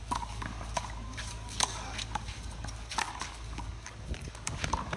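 A rubber handball smacking against concrete walls and court in a fast rally, with sharp irregular smacks about every half to one second. Sneakers squeak and scuff on the concrete as the players run.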